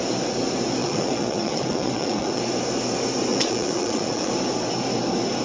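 Steady mechanical hum of room ventilation and cooling equipment, with one faint click about two-thirds of the way through.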